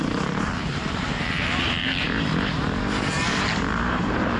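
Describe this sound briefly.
Motocross bike engine heard from the rider's helmet camera, revving up and down again and again as it is ridden around the track.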